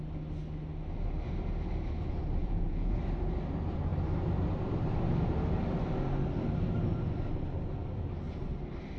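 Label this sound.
bus engine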